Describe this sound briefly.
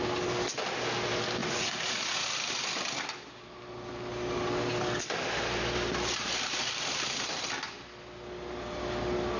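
Packaging case-sealer machine running.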